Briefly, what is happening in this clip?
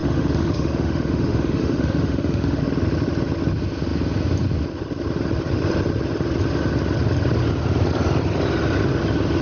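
Tracked excavator's diesel engine running loud and steady while the machine works its boom and bucket.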